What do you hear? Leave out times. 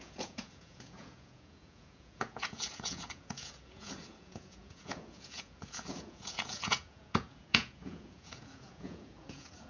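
Metal spoon stirring turmeric powder into a thick paste in a small plastic bowl.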